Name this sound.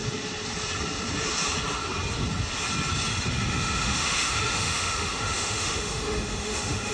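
jet engine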